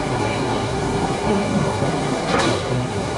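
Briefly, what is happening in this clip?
Cooking at a stainless steel wok.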